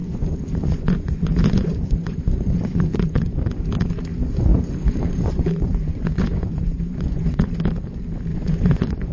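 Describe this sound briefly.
Mountain bike ridden fast down a dirt forest trail: wind rushing over the bike-mounted camera's microphone and tyres on dirt, with frequent short knocks and rattles from the bike over bumps.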